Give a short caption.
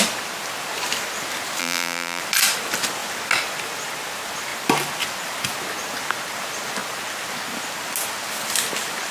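Chopping.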